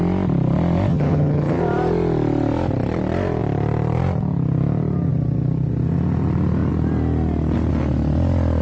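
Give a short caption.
Dirt bike engine revving up and down repeatedly as the rider climbs the trail, over a steady low engine drone.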